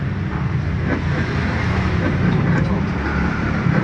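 Steady low rumble of a motor vehicle engine running, with a few faint small clicks from a screwdriver working a screw in a wiper-switch stalk.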